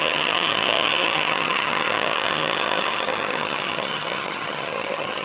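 Model freight cars rolling past close by on metal track: a steady rolling rush of wheels that slowly fades as the train goes by, with faint crowd chatter behind.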